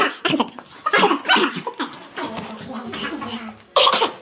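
A man coughing in several short bursts, with other vocal noises between them.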